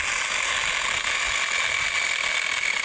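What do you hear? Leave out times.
Corded electric chainsaw running continuously while cutting through the upper branches of a tree. Its steady high whine shifts pitch several times as the chain loads up in the wood and frees again.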